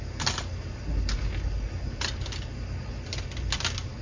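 A handful of sharp, irregular clicks or taps over a steady low rumble.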